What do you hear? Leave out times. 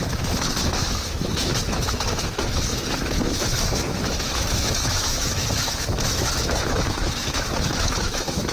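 Mountain bike descending a muddy forest trail, heard from a camera on the rider: a continuous rumble of tyres over mud and roots with constant rattling clatter from the bike, and wind buffeting the microphone.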